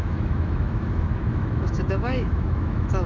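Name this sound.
car interior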